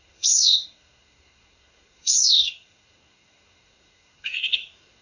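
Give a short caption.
A small songbird calling.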